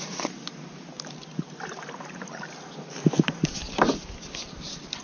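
Knocks and clicks of a baitcasting rod and reel being handled in a kayak: a quick cluster of sharp knocks a little over three seconds in and another about four seconds in, over a faint background.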